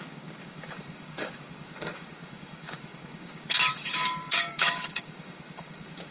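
Steel jack stand clanking as it is pulled out from under the car: a quick run of five or six sharp metallic clanks with a ringing tone, about four seconds in. A few faint crunching steps on gravel come before it.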